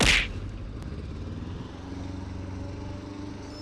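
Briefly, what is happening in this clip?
Strong wind buffeting the microphone of a chest-mounted action camera while cycling, a steady low rumble.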